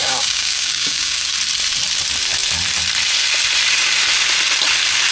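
Curry vegetables and mince sizzling as they fry in a pan on a gas hob, a steady hiss. Around halfway through, passata is poured into the pan and the sizzle grows a little louder, with a sharp click near the end.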